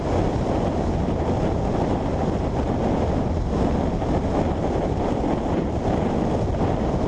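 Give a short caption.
Steady, loud wind rush on the microphone of a Yamaha FJR1300 sport-touring motorcycle riding at road speed, with the bike's running noise underneath.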